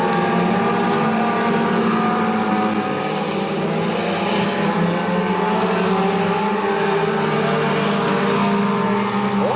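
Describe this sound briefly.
Several front-wheel-drive race cars' engines running hard together, their overlapping engine notes rising and falling in pitch as the cars go round the track.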